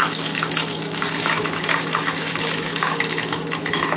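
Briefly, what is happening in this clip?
Hot oil in a small saucepan sizzling and crackling as a spoon stirs chili powder into it.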